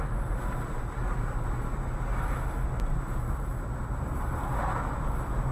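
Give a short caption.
Car driving slowly, heard from inside the cabin through a dashcam microphone.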